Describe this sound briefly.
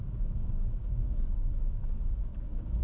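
Small sports car driving: a steady low rumble of its engine and exhaust, loud, with road noise.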